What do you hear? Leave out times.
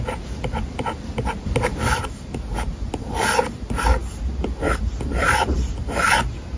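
Stylus tip scratching and tapping on an iPad's glass screen in quick, short drawing strokes.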